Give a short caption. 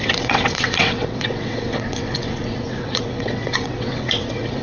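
Dungeness crab leg shells being cracked and pulled apart by hand, with sharp snaps and crunches at irregular intervals, mixed with biting and chewing of the crab meat.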